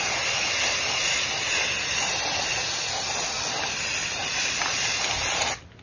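Rust-Oleum Ultra Cover aerosol spray paint can spraying in one continuous hiss that cuts off suddenly near the end. This is a light first coat of paint going onto plastic shell cups.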